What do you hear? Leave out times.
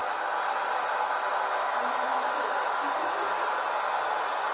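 Loud, steady hiss like static, with a faint steady tone in it.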